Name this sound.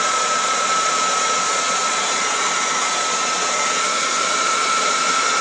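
heat gun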